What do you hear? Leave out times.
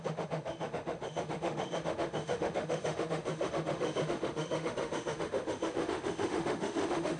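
Steam locomotive 98 886, a Bavarian GtL 4/4 tank engine, running past with a steady rhythmic beat.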